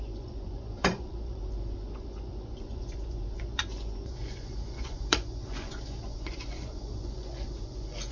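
A metal ladle and cooking chopsticks clink against a stainless pot and a glass measuring cup as noodles and soup are ladled across: a few sharp clinks, three of them louder, over a steady low hum.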